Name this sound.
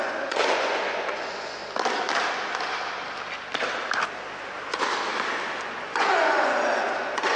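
tennis ball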